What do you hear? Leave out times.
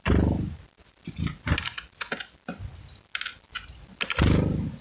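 Irregular clicks and light taps.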